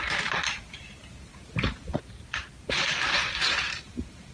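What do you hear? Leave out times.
Plastic Lego bricks clattering and clicking as hands rummage through a loose pile of them on a wooden tabletop. The rattling comes in three spells, with a few single clicks between.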